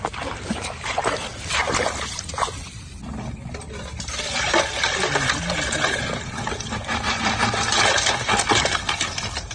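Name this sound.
pouring water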